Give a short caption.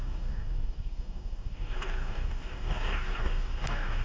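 Crop stalks and long grass rustling and brushing against the camera and bike as they are pushed through.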